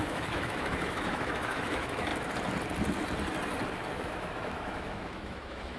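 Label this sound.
model train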